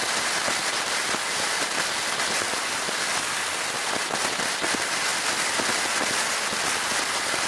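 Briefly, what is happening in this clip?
Steady rush of wind and rain noise on a camera mounted on a motorcycle riding fast on a wet motorway.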